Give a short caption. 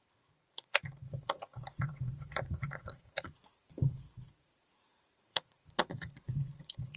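Small screwdriver driving small screws to fasten a circuit board into a plastic case.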